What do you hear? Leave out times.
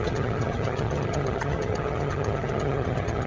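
Vevor 5 kW diesel air heater running at its lowest power level.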